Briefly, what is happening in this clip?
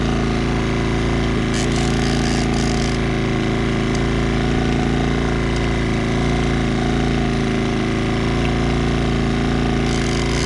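Small outboard motor running steadily, a constant engine hum throughout.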